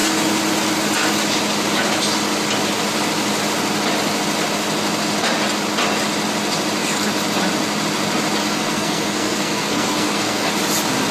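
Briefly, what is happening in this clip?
Demolition excavators running with a steady diesel-and-hydraulic drone while their grapple jaws crush and tear at a building, giving scattered sharp cracks and clatters of breaking debris.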